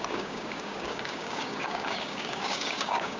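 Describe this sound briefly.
Close-miked chewing and mouth noises of a person eating a mouthful of sea squirt bibimbap.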